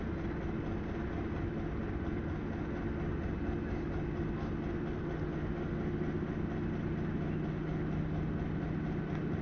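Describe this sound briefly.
Diesel engine of a PKP SM42 shunting locomotive running steadily just after a cold start, having been started from an external generator because its battery was too weak. It holds a constant hum.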